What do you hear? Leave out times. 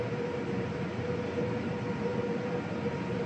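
Moscow metro train standing at an underground station: a steady electrical hum from the train over the station's echoing rumble.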